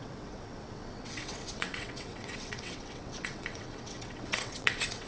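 Iron pipe fittings being handled and threaded together: scattered light scraping and small clicks start about a second in, with a few sharper clicks near the end.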